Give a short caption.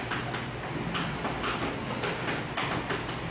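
Chalk writing on a blackboard: a run of quick, irregular taps and short scrapes as the chalk strikes and strokes the board.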